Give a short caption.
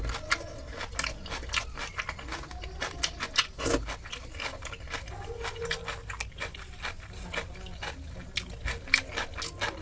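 A hand squelching and mashing water-soaked rice in a steel bowl, with a steady stream of irregular wet clicks and taps of fingers against the metal.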